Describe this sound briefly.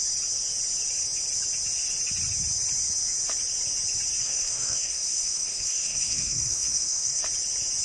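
Steady, high-pitched chirring of an insect chorus, crickets, without a break.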